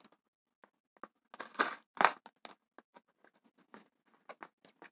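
Paper masking tape being pressed and smoothed by fingertips onto a plastic yogurt lid: scattered soft taps and rustles, with a louder cluster of brief crinkly sounds about two seconds in.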